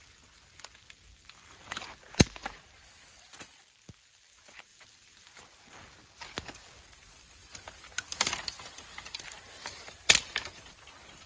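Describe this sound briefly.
Dry sticks and twigs snapped by hand.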